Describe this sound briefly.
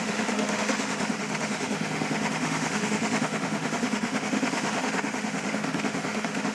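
Helicopter flying low overhead, its rotor running steadily.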